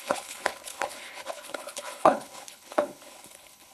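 Spoon stirring puffed-rice bhel mixture in a steel bowl: irregular scrapes and knocks of the spoon against the bowl, the two loudest just past two seconds in and at about three seconds, thinning out near the end.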